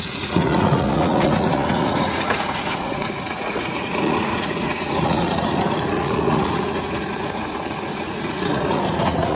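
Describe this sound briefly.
Oxy-acetylene brazing torch flame hissing steadily while a copper refrigerant line joint is heated and brazed.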